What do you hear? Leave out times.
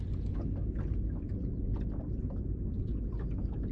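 Water lapping and splashing against a small boat's hull in irregular small slaps, over a steady low rumble of wind on the microphone.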